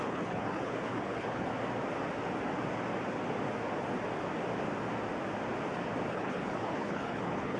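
Steady, even hiss of room tone or recording noise, with no distinct events.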